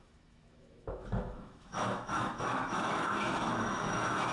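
Cordless drill driving a 3/4-inch diamond-tipped hole saw into wet porcelain tile. After a knock about a second in, the drill starts in a few short bursts, then grinds steadily into the tile.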